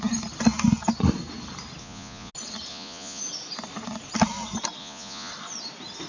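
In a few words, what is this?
songbird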